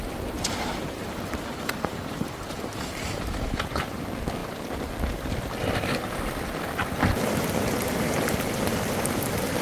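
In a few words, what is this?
rain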